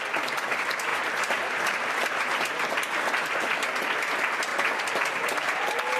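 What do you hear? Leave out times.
Audience applauding steadily in dense, continuous clapping.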